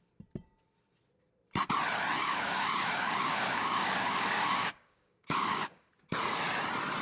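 Pressurised gas hissing from a spray nozzle in three bursts: a long one of about three seconds, then two short ones, with a wavering whistle in the hiss. A few light clicks come just before it.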